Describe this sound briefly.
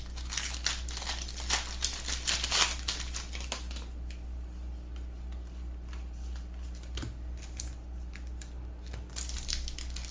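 Foil wrappers of 2015 Contenders football card packs crinkling and tearing as they are ripped open by hand, in two spells of crackling with quieter card handling between them. A steady low electrical hum underneath.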